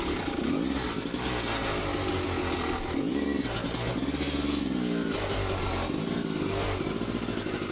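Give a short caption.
Enduro motorcycle engine running under load, its revs rising and falling again and again.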